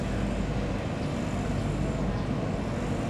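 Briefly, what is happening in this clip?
A boat's engine running steadily, a constant low hum with a noisy rush over it.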